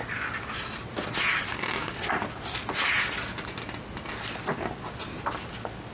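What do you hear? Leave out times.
Heavy photobook's glossy pages being turned by hand: faint rustles and swishes of paper, with sharp little clicks and taps as the pages are handled, several times over.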